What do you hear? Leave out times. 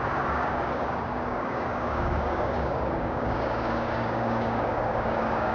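Steady motorway traffic, with heavy lorries and cars passing. The tyre noise swells and fades as vehicles go by, over the low hum of the lorries' diesel engines.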